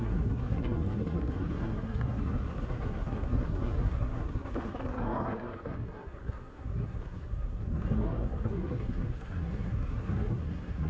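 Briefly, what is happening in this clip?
Wind buffeting a GoPro's microphone as a mountain bike rides along a loose gravel trail, with the tyres crunching and small clicks and rattles from the bike.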